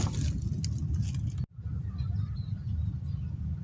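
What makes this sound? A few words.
outdoor ambience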